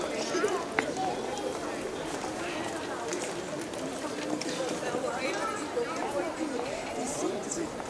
Sternplatz Buchhandlung, Bayreuth, Deutschland - Sternplatz Buchhandlung
central "sternplatz" near bookstore
Regierungsbezirk Oberfranken, Bayern, Deutschland, 29 May 2013, ~14:00